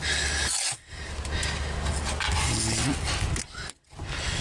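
Masking tape being pulled off the roll, with a ripping hiss near the start and again near the end, and rubbed down by hand onto the body panel in between.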